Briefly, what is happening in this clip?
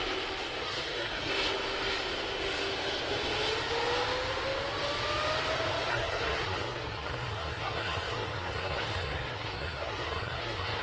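Boeing 777 Freighter's GE90 turbofan engines running loud and steady on the runway, spooling up for takeoff.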